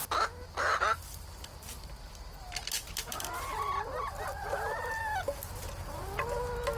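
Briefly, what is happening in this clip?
A flock of chickens clucking and calling.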